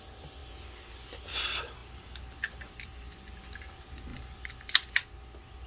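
Small clicks and taps of hand work on a freshly soldered LED-strip wire joint, with a short hiss about a second in and two sharp clicks about four and a half seconds in, after which a faint high whine stops; a steady low hum runs underneath.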